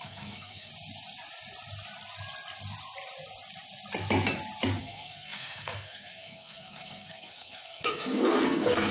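Kabab curry sizzling steadily in a metal pot over a high gas flame: the water has cooked off and the dish is now frying in its own separated oil. A few light clicks come about halfway, and near the end a spoon starts stirring and scraping against the pot.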